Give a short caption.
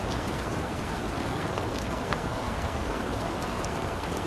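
Steady rainfall: an even hiss of rain with scattered drop ticks, unchanging throughout.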